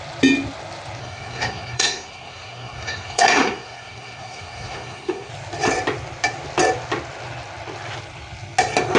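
A steel spoon stirring fenugreek leaves into fried onions in a metal pot, scraping and clinking against the pot at irregular moments, over a faint steady sizzle of frying.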